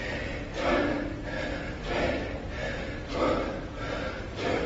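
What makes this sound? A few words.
breathing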